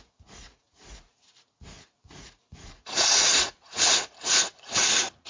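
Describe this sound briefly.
A small round steel air-hammer part rubbed back and forth on a non-woven abrasive pad.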